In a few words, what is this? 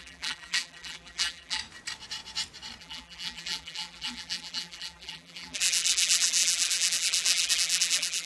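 scraping and sanding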